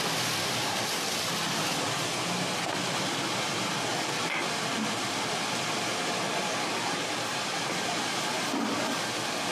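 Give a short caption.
Steady rush of a high-flame gas wok burner and food sizzling in the wok, with a few clanks of the metal ladle against the wok.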